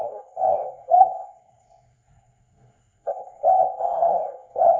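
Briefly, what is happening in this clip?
Spotted dove (tekukur) cooing.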